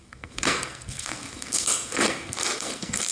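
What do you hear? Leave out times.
Hands squeezing and kneading glossy slime, giving sharp, wet crackling pops in repeated bursts.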